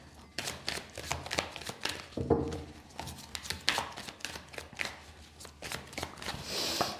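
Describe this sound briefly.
A deck of tarot cards being shuffled overhand by hand: a continuous run of quick, papery flicks and clicks as cards slide off the deck.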